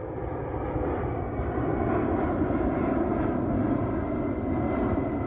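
C-17 Globemaster III in flight, its four Pratt & Whitney F117 turbofan engines making a steady jet roar as the aircraft flies past and climbs away.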